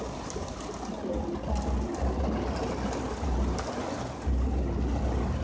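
Rain and road noise inside a moving car's cabin during a heavy downpour: an even hiss with low rumbling that comes and goes, and a few light taps.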